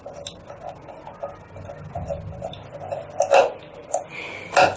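Small tester screwdriver turning a terminal screw in a water level controller's plastic terminal block to clamp a wire: a run of faint quick clicks, about five a second, then two sharper clicks, one a little past the middle and one near the end.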